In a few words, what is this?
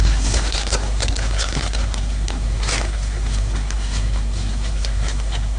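plastic bag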